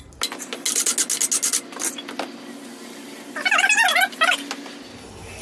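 A steady low hum, with a burst of rapid clicking about half a second in and a short wavering high-pitched cry near three and a half seconds in.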